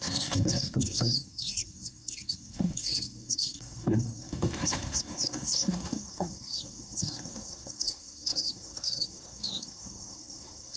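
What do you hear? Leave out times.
Common myna nestlings begging with rapid, high-pitched squeaky calls throughout.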